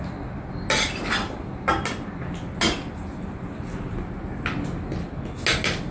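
Stainless steel ladle scraping and clinking against a steel pot and serving plate while thick chicken masala is scooped out: a series of short, sharp clinks and scrapes, roughly one a second.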